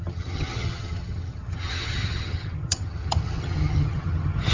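A man breathing heavily through his nose in three long breaths while prying at a rusted bicycle headset bearing with a small metal pick, with a few sharp little clicks of metal on the bearing about three seconds in and near the end.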